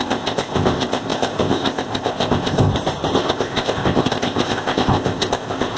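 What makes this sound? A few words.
train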